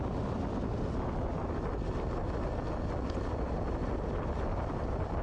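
Steady rush of wind buffeting the microphone over a low vehicle rumble, the sound of riding along a road.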